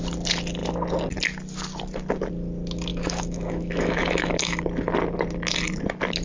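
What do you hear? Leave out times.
Close-miked eating sounds of meatballs in tomato sauce and spaghetti being bitten and chewed, with frequent short, irregular mouth clicks.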